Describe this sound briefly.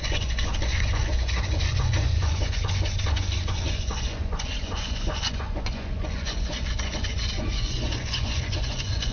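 Steel wire hand brush scrubbing a wet, blackened brass letter, a dense scratchy rasp.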